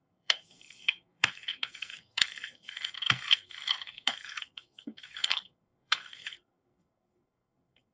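A rubber brayer rolled back and forth through tacky acrylic paint on a gel printing plate, with a crackling hiss on each pass. There are about a dozen short strokes, and they stop shortly before the end.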